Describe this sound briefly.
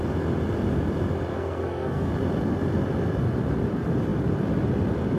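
Yamaha YBR 125's single-cylinder four-stroke engine running steadily under way, heard from the rider's position with wind and road rush.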